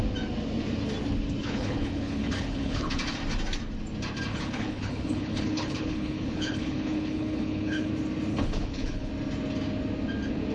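Kobelco SK200 excavator heard from inside its cab: the diesel engine runs steadily under load with a hydraulic whine. The whine slides up and down in pitch as the boom and swing move. Scattered knocks come from the bucket digging into earth and rock.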